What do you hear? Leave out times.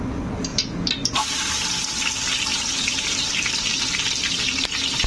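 Oil heating in a steel pot, hissing with scattered crackles.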